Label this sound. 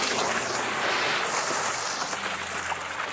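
pouring fish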